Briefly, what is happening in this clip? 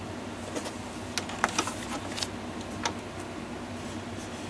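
Vinyl LP being handled and set down on a turntable platter.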